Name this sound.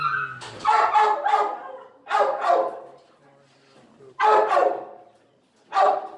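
dog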